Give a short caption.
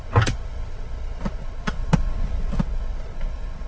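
Scattered small clicks and taps of hand wiring work: wire ends and a tool being worked into a solar charge controller's screw terminals.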